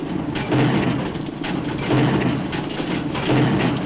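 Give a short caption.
A rhythmic industrial soundtrack.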